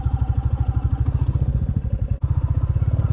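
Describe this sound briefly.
Royal Enfield Classic 350's single-cylinder engine running steadily as the motorcycle is ridden along a rough dirt track.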